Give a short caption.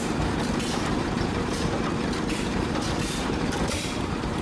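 Several old single-cylinder stationary gas engines running together, with irregular sharp exhaust pops and clicks over steady mechanical noise.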